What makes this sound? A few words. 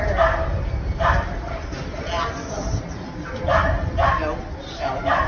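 dog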